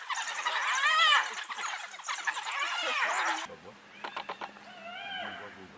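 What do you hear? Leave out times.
African wild dogs giving high, bird-like twittering calls that rise and fall in pitch.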